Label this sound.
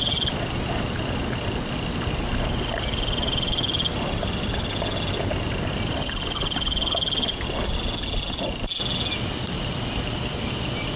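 cricket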